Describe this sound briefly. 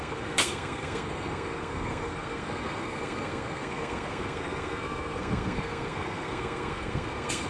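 Diesel-electric locomotive (KAI CC206) with its engine running steadily, a low rumble under a steady whine.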